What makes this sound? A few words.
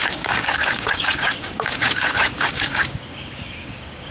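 clicking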